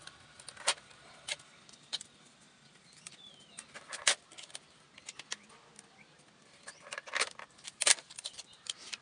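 Scattered sharp clicks, taps and light scrapes of a glass pane and a white edging strip being handled and pressed together. The loudest knocks come a little past four seconds in and again at about seven to eight seconds.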